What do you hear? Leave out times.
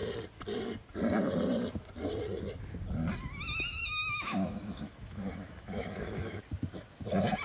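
Fjord horse calling: a run of short neighs.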